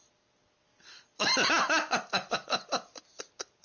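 A person laughing: a loud burst of laughter about one and a half seconds in, trailing off into short, quick pulses.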